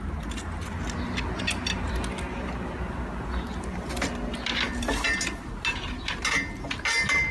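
Metal clinks and knocks of an OnGuard Bulldog DT steel U-lock and its cable being handled and fitted around a bike frame and rack. The clinks come more often from about halfway through, with a few brief ringing clanks near the end.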